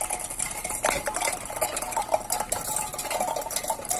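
Wheelbarrow clattering and clinking as it is pushed over a rough dirt path, a steady stream of irregular metallic rattles.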